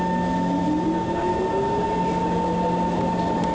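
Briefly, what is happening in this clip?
MRT train heard from inside the car: a steady rumble of running noise with a constant hum.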